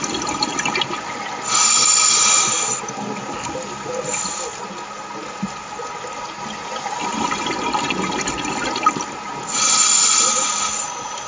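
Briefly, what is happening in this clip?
Scuba diver breathing through a regulator underwater.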